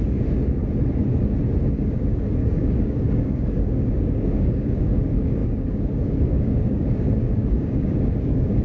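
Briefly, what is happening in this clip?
Steady low drone of an airliner cabin, with no breaks or sudden sounds.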